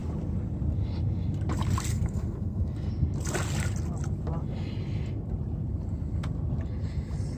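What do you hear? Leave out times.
Steady low rumble of a fishing boat's idling engine, with scattered sharp clicks and murmured voices over it.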